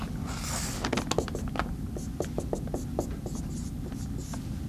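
Dry-erase marker writing on a whiteboard: faint scratchy strokes and many light ticks of the tip against the board.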